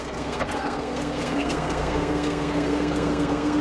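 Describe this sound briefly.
Water-wheel-driven generator and gearbox running steadily under load, a steady hum with several held tones.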